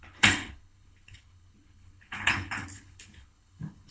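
A sharp knock about half a second in as the bath plug is set into the plughole, a few clattering knocks around the middle, then water starting to gush from the bath tap near the end.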